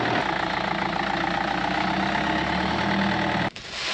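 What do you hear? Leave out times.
Old tractor engine running while its front-end loader lifts a bulk bag of bait, the engine speed changing a couple of times.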